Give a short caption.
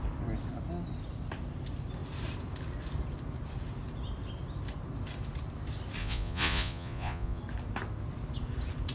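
Steel spring frame and netting of a collapsible coil trap being handled and twisted to fold it, giving scattered clacks, rattles and rustles.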